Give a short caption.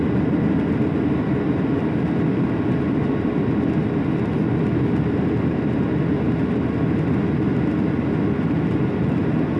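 Steady cabin noise of a Boeing 737-800 climbing after takeoff, heard from inside the cabin: the CFM56-7B engines' drone and rushing airflow, with faint steady whining tones.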